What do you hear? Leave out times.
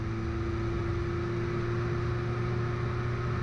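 Stock exhaust of a Kia Elan's naturally aspirated 1.8-litre four-cylinder engine while driving. The engine note rises and falls with the throttle, with a few short dips along the way.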